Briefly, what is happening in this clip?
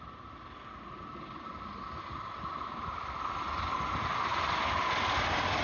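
A train passing by.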